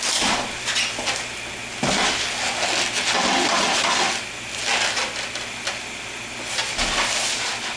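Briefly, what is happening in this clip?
Packaging and a heavy inverter being handled on a table.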